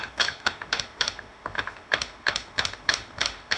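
Rapid, uneven light metal clicks and taps, about four to five a second, from a piston being worked by hand against a hammer.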